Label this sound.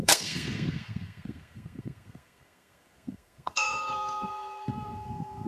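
rifle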